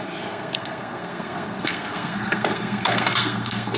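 A few faint, scattered clicks and taps of broken ice pieces and a plastic high chair tray being lifted off concrete, with the clicks coming closer together near the end. A faint low hum comes in about halfway.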